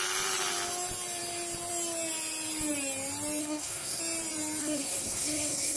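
Dremel rotary tool with a cut-off wheel grinding off the jagged tips of protruding steel screws: a steady high whine over a hiss, its pitch dipping slightly about three and five seconds in as the wheel bites into the metal.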